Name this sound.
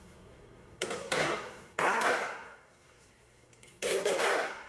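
loaf pan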